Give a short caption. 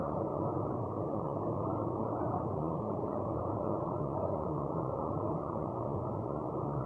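Steady low rushing noise with a faint hum, unchanging throughout.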